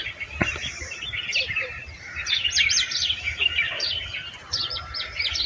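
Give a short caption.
Several songbirds chirping and trilling together in a faint, continuous morning chorus of short overlapping calls, over a low steady background noise.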